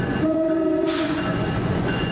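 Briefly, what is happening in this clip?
NJ Transit electric locomotive's horn sounding for the grade crossing, long, short, long, as it leads a train of multilevel coaches past at speed.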